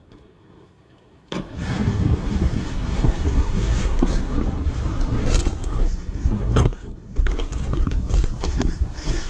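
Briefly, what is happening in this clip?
BMX bike tyres rolling fast over rough concrete, a loud rumble full of small knocks with wind on the microphone.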